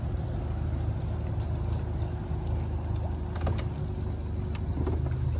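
A small boat's motor running steadily underway, a low even hum that grows a little louder near the end, with a few light knocks about three seconds in.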